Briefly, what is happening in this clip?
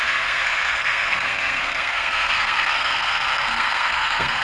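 Portable radio tuned to medium wave, around 700 kHz, giving a steady hiss of static. It is held over a switched-mode power supply board as a sniffer, its noise a clue to whether the supply is oscillating.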